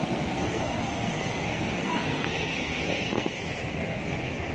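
Steady rush of river water pouring down the rocky cascades of Randha Falls, with two brief clicks about halfway through.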